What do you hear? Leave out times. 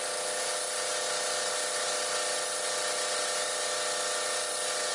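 Compressed-air spray gun hissing steadily as it sprays finish over a wooden slab, with a steady machine hum underneath.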